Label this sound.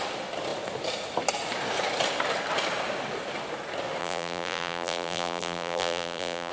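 chess pieces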